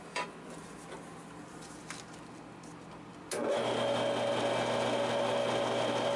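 Metal-cutting bandsaw switched on about halfway through, its motor and blade then running steadily with a hum and a high whine. Before that, only a few faint clicks of handling.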